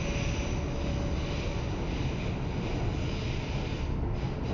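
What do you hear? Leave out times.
Tokyo Metro Marunouchi Line subway train running through a tunnel, heard from inside the front cab: a steady rumble of wheels on rail.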